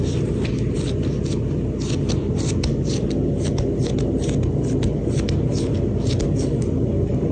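Hands handling and pressing a ball of dough on a countertop: faint, irregular soft rustles and small clicks, with a slightly louder click about two and a half seconds in and another about five seconds in, over a low steady hum.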